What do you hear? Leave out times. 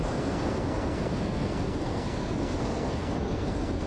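Steady road noise of a vehicle travelling at speed: a continuous rush of wind and engine and tyre noise, heaviest in the low end.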